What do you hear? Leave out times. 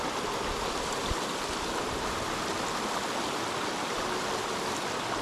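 Small rocky upland burn rushing over stones and little waterfalls: a steady noise of running water.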